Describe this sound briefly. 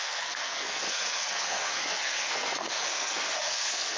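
Shallow seawater splashing and sloshing as bulls wade out of the sea, over a steady wash of small waves.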